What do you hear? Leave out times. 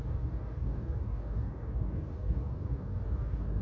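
Steady low road and engine rumble heard inside a car cruising at highway speed.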